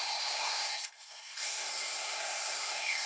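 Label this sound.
electric drill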